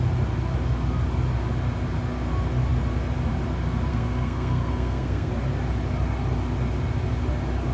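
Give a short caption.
Arc welding on steel pipe, over a steady low electrical hum. The arc is off for most of it.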